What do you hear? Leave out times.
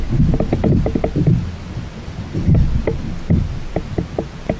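Water slapping and lapping against a kayak hull, with irregular knocks and splashes.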